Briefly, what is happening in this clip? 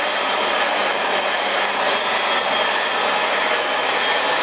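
Electric rotary polisher with a foam pad starting up and running at a steady speed, buffing cutting compound into a car's paintwork to polish out fine scratches around a repaired spot. A steady motor whine with a high tone running through it.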